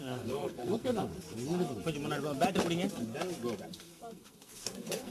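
A man's voice talking steadily in low tones, with a short lull about three and a half seconds in.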